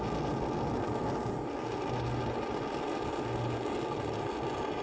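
Barthel petrol camping stove burning steadily: the even hiss of its vaporising burner, with a low hum that swells and fades a few times.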